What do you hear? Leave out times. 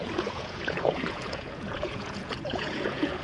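Water lapping and splashing against a stand-up paddleboard as it is paddled across calm sea, with small splashes from the paddle strokes.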